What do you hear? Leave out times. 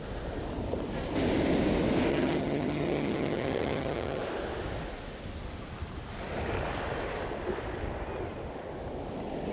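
Ocean surf breaking and washing up a sandy beach, with wind noise on the microphone.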